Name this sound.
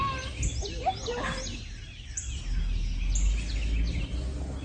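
bird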